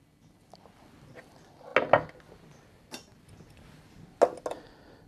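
Light clicks and knocks of parts being handled and set down on a guitar body: a straight bar taken off the top and a chrome metal bridge placed on the maple, with small metallic clinks. Two quick knocks come about midway, a single one a second later, and two more near the end.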